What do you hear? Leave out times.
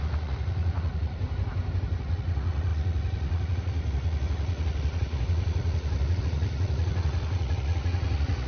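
Suzuki V-Strom 650's V-twin engine idling steadily.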